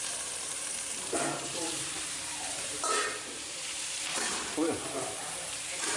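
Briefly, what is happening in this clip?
Food stir-frying in a hot pan: a steady sizzle.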